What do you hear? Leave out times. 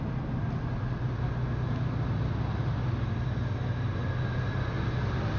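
Steady low drone of idling bus engines and road traffic at a covered bus stop, with no break or change.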